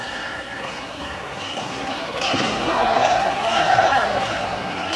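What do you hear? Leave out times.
Live basketball game sound in a gymnasium: a basketball bouncing on the hardwood court, with a couple of sharper thuds, and players' and spectators' voices echoing in the hall.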